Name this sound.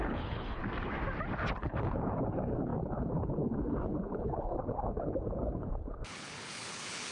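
ocean water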